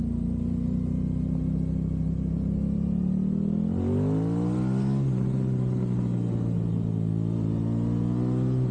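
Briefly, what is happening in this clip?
Aprilia RS660's parallel-twin engine through a low-mounted Mivv Delta Race exhaust, heard from on the moving bike.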